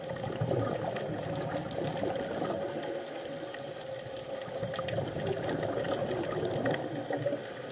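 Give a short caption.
Underwater sound on a scuba dive.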